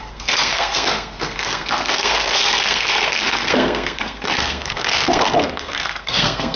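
Clear plastic bag crinkling and rustling as it is handled and emptied of sausages, with dense crackles and a few light taps.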